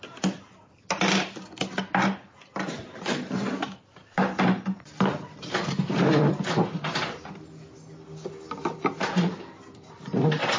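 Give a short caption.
Irregular knocks and clatter of bent-wood chair pieces and a bar clamp being handled and set down on a wooden workbench.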